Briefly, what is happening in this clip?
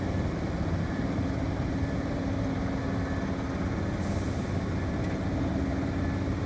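Heavy diesel engines of a crawler pile-driving rig and an excavator running steadily, a low engine hum.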